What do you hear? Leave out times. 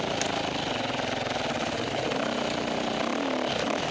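Off-road enduro motorcycle engine running under way, heard from on the bike, its pitch rising and falling with the throttle as it rides the trail.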